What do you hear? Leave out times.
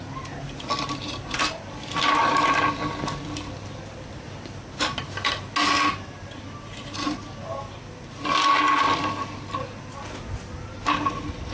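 Plastic toys being handled on a tiled floor: scattered sharp clicks and knocks.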